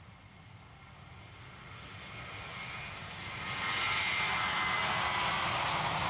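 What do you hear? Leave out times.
Twin-engine jet airliner at takeoff power on its takeoff roll. The engine noise.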